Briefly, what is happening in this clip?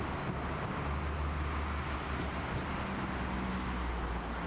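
A Karlsruhe Stadtbahn dual-voltage tram passes close by on street track amid steady road traffic.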